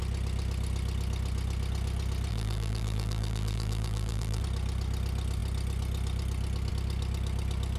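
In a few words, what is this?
engine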